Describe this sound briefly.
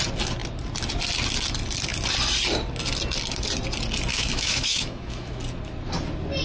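Thin clear plastic packaging bag crinkling and tearing as a Wi-Fi antenna is pulled out of it by hand.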